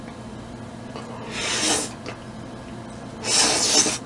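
Two short breathy puffs of air, each under a second and about two seconds apart, from a man eating with his mouth full.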